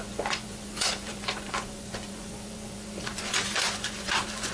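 Scattered clicks and clinks of a fork against a foil-lined roasting pan as a pork roast is worked out of it, the sharpest about a second in and a quick cluster near the end. A steady low hum runs underneath.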